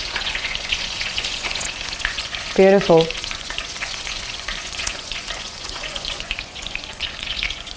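Panko-coated king prawns on skewers deep-frying in hot rapeseed oil: a steady sizzle with fine crackling.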